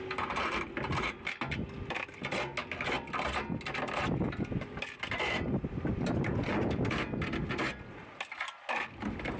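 A cordless drill backing screws out of a boiler's sheet-metal casing, with loud, irregular metal clattering and knocking as the steel panels and copper piping are handled.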